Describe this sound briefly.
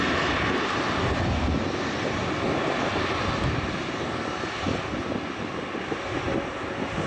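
Airbus A321neo's Pratt & Whitney PW1100G geared turbofans running at taxi power: a steady high whine over a rushing rumble.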